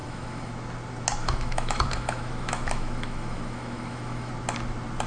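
Scattered clicks of a computer keyboard and mouse, about ten in all, most bunched in the middle and two more near the end, over a low steady hum.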